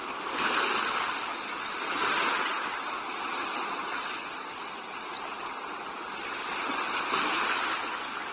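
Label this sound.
waves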